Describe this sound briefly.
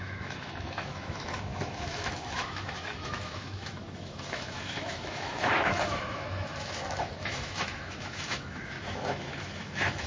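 Cardboard packaging and a plastic keyboard being handled: scattered light taps and rustles.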